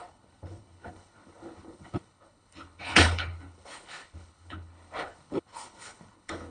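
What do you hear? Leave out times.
Hand tools working on a motorcycle brake caliper: the caliper is clamped in a steel bench vise and the bolts joining its two halves are tightened with a ratchet. Scattered clicks and metallic knocks come in short clusters with pauses between them.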